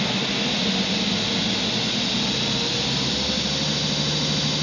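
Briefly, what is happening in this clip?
Workshop dust collector and 2x72 belt grinder running with a loud, steady whoosh and hiss.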